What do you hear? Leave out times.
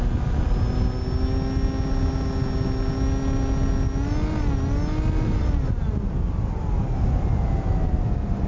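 Wind rushing over the onboard camera of an FPV model aircraft in flight.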